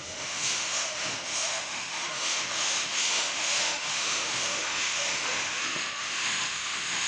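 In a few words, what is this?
rubbing noise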